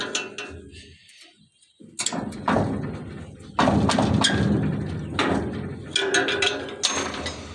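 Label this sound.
ratchet wrench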